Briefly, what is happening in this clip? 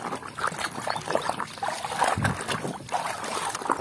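Muddy water sloshing and splashing in a plastic tub as a hand scrubs a toy truck under the surface, in irregular wet splashes and drips.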